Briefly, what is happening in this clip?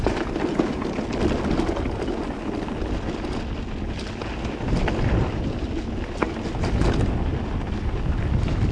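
Electric mountain bike riding over rough, rocky trail.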